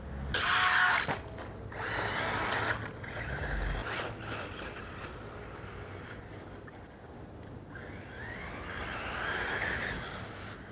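Brushless electric motor of a Losi Mini-T 2.0 RC truck whining in repeated bursts as it speeds up and slows down, the pitch rising and falling near the end. There is a single sharp knock about one and a half seconds in.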